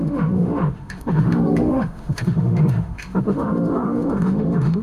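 Domestic cat growling while chewing meat off a skewer, in several low, drawn-out bouts with short breaks about a second in and again around three seconds, mixed with short chewing clicks.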